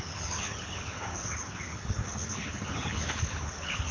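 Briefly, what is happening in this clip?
Outdoor rural background of birds and insects.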